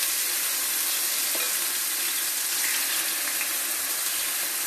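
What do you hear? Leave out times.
Marinated chicken pieces sizzling in hot oil in a non-stick frying pan.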